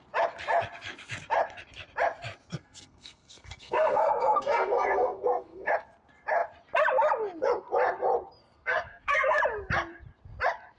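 Several dogs barking and yipping in short, repeated barks. There is a dense run of barks from about four seconds in, then single barks about every half second, some dropping in pitch.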